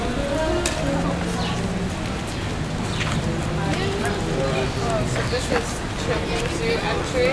Saxophone player under Denesmouth Arch, Central Park.
New York, USA